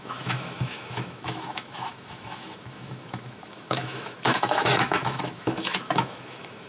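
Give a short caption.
Sliding paper trimmer cutting card stock.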